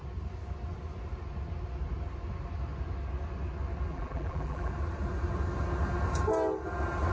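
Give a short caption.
Approaching freight train led by CSX GE diesel locomotives, its low rumble growing steadily louder.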